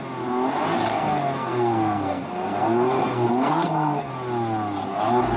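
BMW M4 Coupé's twin-turbo inline-six, parked and revved through its quad exhaust: the pitch climbs and falls twice, peaking about a second in and again near four seconds.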